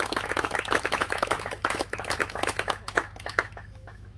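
A small crowd clapping and applauding. The clapping thins out and dies away about three and a half seconds in.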